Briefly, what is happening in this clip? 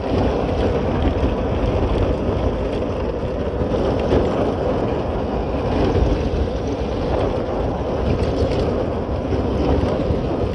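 Motorcycle riding at a steady pace: its engine runs evenly, mixed with wind rushing over the microphone.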